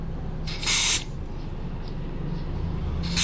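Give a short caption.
Green gas hissing from a can into a Glock 19 green gas blowback airsoft pistol's magazine as the can's nozzle is pressed onto the fill valve.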